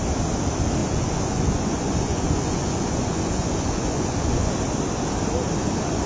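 Muddy river in heavy flood rushing past: a steady, deep rushing water noise with no breaks.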